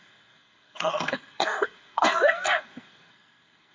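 A girl gagging and coughing on a mouthful of thick baby food, in three short fits starting about a second in.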